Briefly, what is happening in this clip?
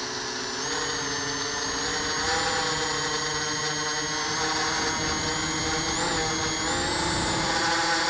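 Small multirotor drone's electric motors and propellers whining, heard close from its onboard camera, the pitch rising and falling as the throttle changes.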